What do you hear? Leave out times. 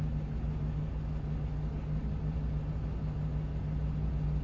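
A 1-ton truck's engine idling steadily, a low even hum heard from inside the cab while the truck waits in traffic.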